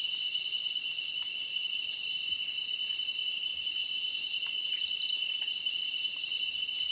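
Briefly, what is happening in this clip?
Night insect chorus: one steady high trill with a pulsing chirp repeating over it, and a few faint clicks.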